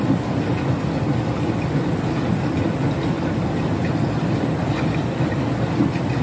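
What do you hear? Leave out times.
Beko WTK104121W front-loading washing machine running a wash, its drum turning through soapy water with a steady churning and sloshing.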